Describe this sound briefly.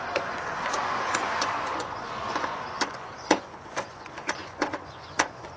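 Scattered sharp clicks and knocks of plastic wiring-harness connectors being handled and fitted at a 1992 Dodge Dakota's engine computer (PCM).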